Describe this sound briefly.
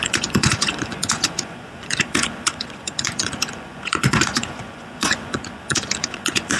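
Computer keyboard being typed on: sharp key clicks in short irregular runs with brief pauses between.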